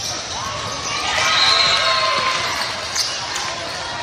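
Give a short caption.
Live indoor basketball game in a large, echoing hall: a basketball bouncing on the court, short high shoe squeaks, and voices of players and spectators calling out.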